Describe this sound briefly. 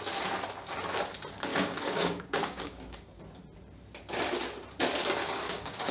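Plastic bags of dry pasta crinkling and rustling as they are handled and stacked on a shelf.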